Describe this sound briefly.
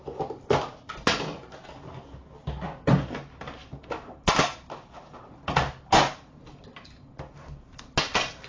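Plastic shrink-wrap crinkling as it is torn off and crumpled from a card hobby box, mixed with clicks and light knocks as the box's tin lid and cardboard inner box are handled. It comes as irregular sharp rustles throughout.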